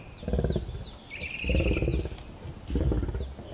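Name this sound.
lion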